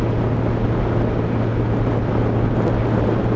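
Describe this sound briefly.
A motorcycle riding at road speed: steady wind and road noise over a constant low hum.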